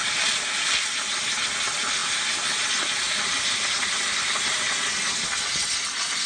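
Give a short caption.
Plasma cutter torch cutting through galvanized steel spiral duct, a loud steady hiss.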